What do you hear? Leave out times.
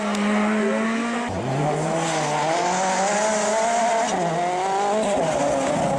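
Rally car engines revving hard through corners on a snowy road, the pitch climbing and dropping with throttle and gear changes.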